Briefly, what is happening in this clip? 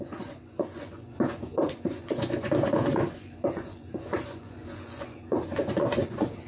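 Wooden spoon beating butter and icing sugar together in a stainless steel mixing bowl to make buttercream icing: quick scraping and knocking strokes against the bowl.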